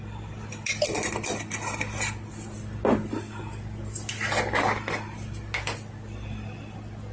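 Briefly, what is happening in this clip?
Metal measuring spoon and kitchen utensils clinking against a stainless steel mixing bowl.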